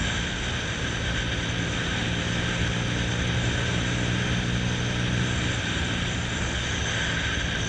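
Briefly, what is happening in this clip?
Honda Astrea underbone motorcycle's small single-cylinder four-stroke engine running steadily while riding, with steady wind and road noise. The engine note eases and shifts briefly a couple of times.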